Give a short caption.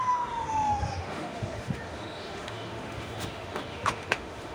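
A distant siren wailing.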